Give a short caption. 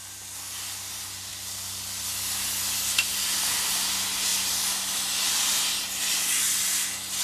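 Brazing torch flame hissing steadily on a copper refrigerant line joint.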